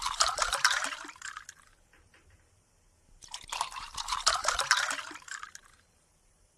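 A cat lapping water from a plastic bucket: two bursts of quick wet laps, each about two seconds long, with a pause between.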